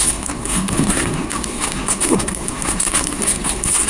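Paper packaging rustling and crinkling as it is handled, with scattered faint small clicks.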